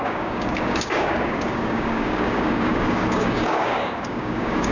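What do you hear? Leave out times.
Port Said 9x19mm submachine gun.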